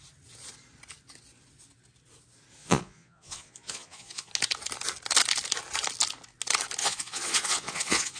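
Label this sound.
card pack wrapper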